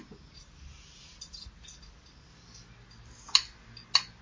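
Metal spoon clinking against a small glass bowl while stirring a flour-and-water slurry: a few faint taps, then three sharp clinks in the last second or so.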